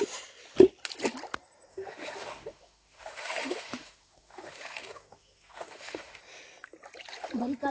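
Footsteps wading through a shallow stream, with water sloshing and splashing at each step, about one a second, and a few sharp knocks near the start.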